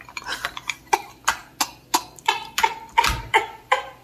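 Rapid, regular wet mouth smacks, about three a second, while eating crab in butter sauce, with a soft low thump about three seconds in.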